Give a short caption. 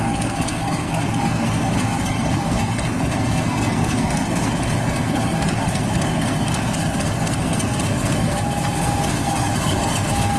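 A British Rail Class 50 diesel locomotive running its English Electric 16-cylinder engine as it draws slowly past, with a steady high whine over the deep engine note.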